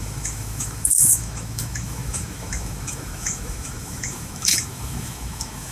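Low steady rumble of a car's engine and tyres heard from inside the cabin while driving slowly, with a couple of short sharp clicks, about a second in and again about four and a half seconds in.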